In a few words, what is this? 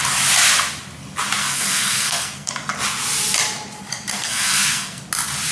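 plastic packaging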